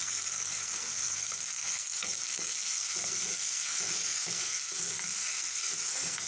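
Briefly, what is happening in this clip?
Chopped tomatoes and onions sizzling in oil in a metal pan with a steady hiss, while a wooden spatula stirs them, scraping and knocking against the pan at irregular moments.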